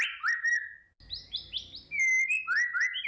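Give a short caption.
White-rumped shama singing.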